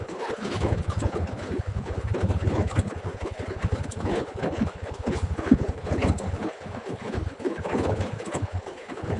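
A motor running with a low, rapid pulsing, starting about half a second in and dying away around seven seconds in.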